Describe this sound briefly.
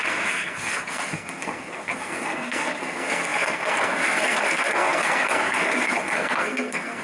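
Wolf pups making soft whimpering, cooing noises, with the rustle of a sheet under them.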